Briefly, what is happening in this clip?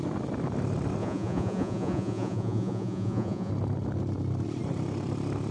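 Small underbone motorcycle engine running steadily under way.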